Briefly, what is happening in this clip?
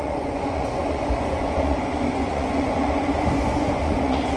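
SMRT CT251 metro train running, heard from inside the carriage.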